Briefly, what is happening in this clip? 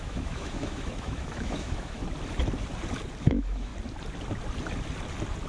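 Wind buffeting the microphone while choppy lake water splashes against a kayak.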